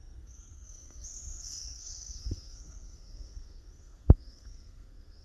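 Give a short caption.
Small birds chirping in a dense, overlapping chatter of short notes.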